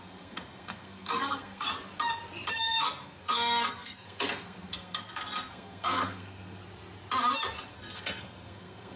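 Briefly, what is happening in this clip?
Chickens clucking and squawking in short bursts.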